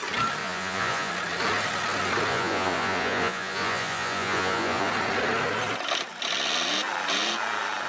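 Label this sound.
tractor engine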